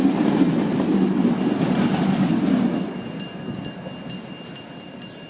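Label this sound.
passenger train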